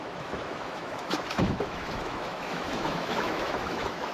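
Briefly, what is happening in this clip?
Rushing water of river swifts heard from a canoe, growing louder as the boat runs into rougher water, with occasional sharp splashes.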